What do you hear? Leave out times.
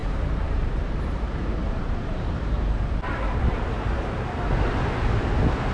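A car driving through city traffic, heard from inside the cabin.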